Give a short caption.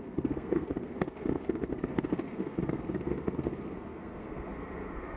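Fireworks display.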